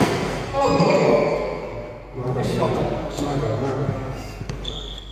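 A sharp badminton racket hit on the shuttlecock right at the start, then players' voices calling out in a large echoing sports hall, with a short high squeak of shoes on the court floor near the end.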